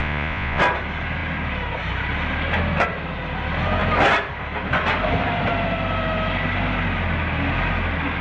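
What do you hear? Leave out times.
An LPG forklift engine runs steadily under load while the steel forks strike and scrape a steel grid frame. Several sharp metal clanks sound.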